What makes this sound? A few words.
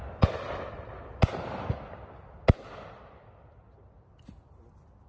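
shotgun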